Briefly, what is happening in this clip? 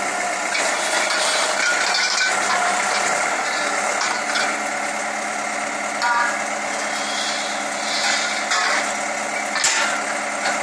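Forklift engine running steadily as the hydraulic pipe clamp grips and lifts a bundle of steel pipes, with scattered metallic clanks, one sharp strike the loudest.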